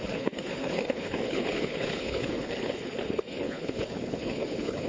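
Plastic sled sliding fast down packed snow: a steady rough scraping hiss with two sharp knocks, one about half a second in and one about three and a half seconds in.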